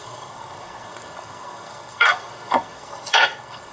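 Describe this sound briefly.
Clutch pressure plate and flywheel clinking metal on metal as the plate is fitted by hand.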